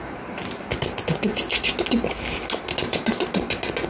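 Kittens' claws scratching and catching on bedding and clothes as they play-fight, a rapid run of small scratchy clicks starting about a second in.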